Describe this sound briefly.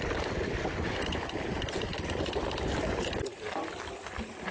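Wind buffeting the camera's microphone, with a mountain bike rattling and its tyres crunching over a rough dirt trail on a fast descent.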